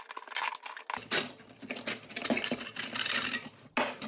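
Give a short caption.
Screwdriver scraping and prying at rusty pressed-steel toy truck parts.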